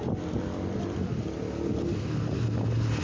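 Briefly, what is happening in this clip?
Wind buffeting the microphone on a moving bicycle.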